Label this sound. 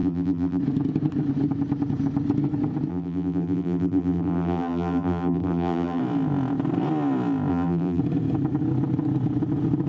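motorcycle engine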